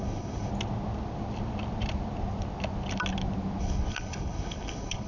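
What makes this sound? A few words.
bird pecking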